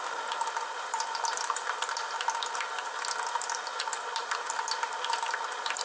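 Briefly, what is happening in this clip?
Water from a small metal tiered fountain trickling and splashing steadily off its metal lotus leaves into a pebble-filled metal basin, a continuous patter of many small drops.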